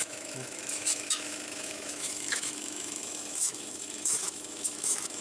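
A few short, sharp metallic clicks and taps as stainless steel square tubes are handled and set in place against each other, over a faint steady hum.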